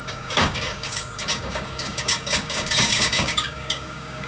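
Metal clinks and clicks from the chain turnbuckles on a trailer-hitch extension being loosened by hand, with one sharp clack about half a second in, over a low steady hum.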